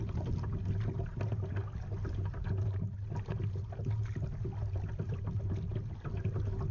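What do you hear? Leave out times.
Water lapping and trickling against a kayak's plastic hull as it moves across choppy water, over a steady low hum.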